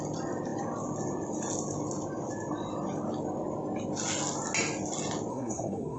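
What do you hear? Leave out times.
Steel spoon scraping and clinking against an iron tawa while spreading omelette batter.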